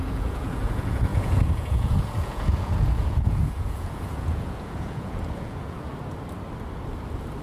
Binckhorst, L' Aia, Paesi Bassi - Binckhorst's cock guarding
The cock was being pretty loud, the wind as well. You can also hear a plane flying, a scooter, a car and a train going by. I used my Zoom H2n.